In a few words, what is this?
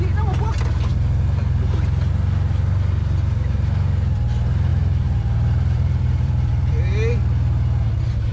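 UTV engine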